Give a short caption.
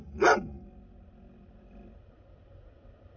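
American Akita barking inside a car: two loud barks close together.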